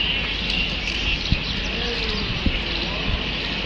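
Steady outdoor ambience: an even high hiss with a low background rumble and a few faint clicks.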